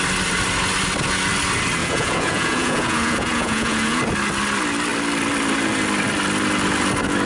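Babetta moped's small two-stroke single-cylinder engine running under load on a rough dirt track, with a steady hiss over the engine note. The engine pitch sags about halfway through, then climbs and holds higher.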